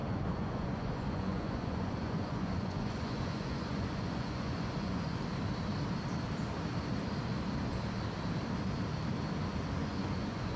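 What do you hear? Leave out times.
Steady rushing of a swollen, flooded river, an even unbroken roar of water.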